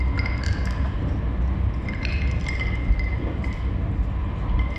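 Ice cubes clinking against a glass, several light chinks with a short ringing tone, over the steady low rumble of the Thunderbird limited express train running.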